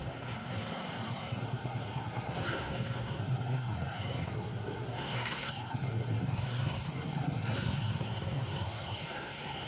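Steel scissor blade being ground on a large spinning abrasive wheel: a steady, loud grinding hiss over the low run of the machine. The high scraping of the steel breaks off and comes back several times in the middle of the stretch.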